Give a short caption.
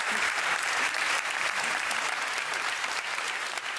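Audience applauding.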